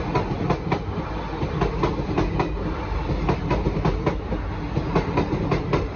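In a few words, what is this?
train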